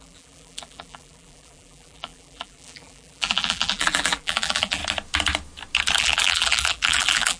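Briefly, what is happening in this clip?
KEMOVE 61 SnowFox 60% mechanical keyboard with lubed Gateron Red linear switches, typed on over a desk mat: a few scattered light keystrokes.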